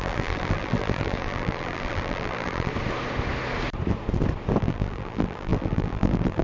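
Wind noise rushing over the microphone of a motorcycle at road speed. About three and a half seconds in it changes abruptly to heavier, gusty buffeting.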